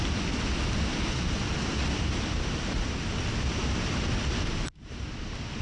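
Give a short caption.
Steady rushing of a swollen, muddy stream in flood, with wind rumbling on the microphone.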